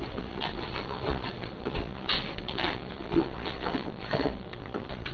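Light, irregular knocks and clatter of kitchen items being handled at a counter, over a steady low hum.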